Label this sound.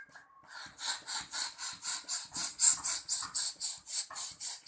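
balloon pump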